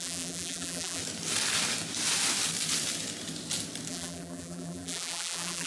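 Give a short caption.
Packaging rustling and crinkling in a series of short irregular bursts as a parcel is handled.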